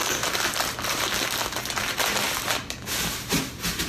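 Small plastic snack bag of cheese puffs crinkling as it is squeezed by hand to crush the puffs inside, in dense irregular crackles that thin out near the end.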